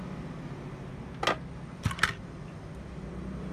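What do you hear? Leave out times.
Scraping and rubbing on a hard surface, with a few sharp clicks, over a low rushing noise that swells and fades several times.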